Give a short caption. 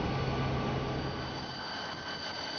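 Diesel locomotives of the EMD SD40 family, with 16-cylinder two-stroke 645 engines, running past at slow speed, with a steady high-pitched wheel squeal from the rolling train.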